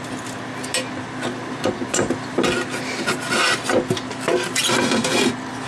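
Sheet-metal gas meter case being opened and handled by hand: irregular scrapes, clicks and light metallic clatter as the lid, its soldered seam cut, is lifted and shifted about.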